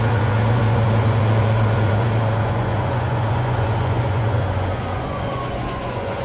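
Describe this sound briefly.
Diesel engine of a semi truck hauling a livestock trailer, idling with a steady low hum.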